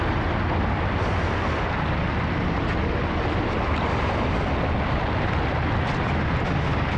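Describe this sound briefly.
Steady wind rumbling and buffeting on the microphone, rising a little in strength now and then.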